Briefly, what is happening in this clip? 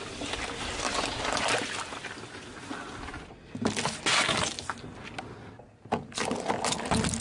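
A car tyre rolling over and crushing small objects one after another: balloons, a plastic drink bottle and plastic jelly cups. This gives about four separate bursts of crunching and cracking.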